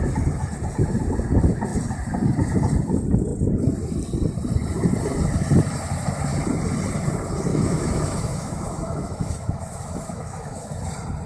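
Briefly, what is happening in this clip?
Komatsu D60 crawler bulldozer's diesel engine running and its steel tracks working as it pushes and levels snow over a pile.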